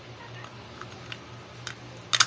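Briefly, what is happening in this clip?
Small hard-plastic toy accessories clicking and tapping against each other and a clear plastic box as they are handled and set down: irregular sharp clicks, some in quick clusters of two or three, over a faint steady low hum.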